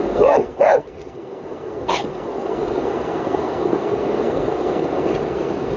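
A dog barking twice in quick succession about half a second in, and again right at the end, over the steady rumble of skateboard wheels rolling on asphalt. A short sharp sound comes between the barks, about two seconds in.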